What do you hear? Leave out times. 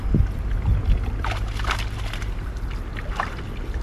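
Shallow pond water splashing and sloshing as a fishing net is hauled up by hand, in a few irregular splashes, with wind rumbling on the microphone.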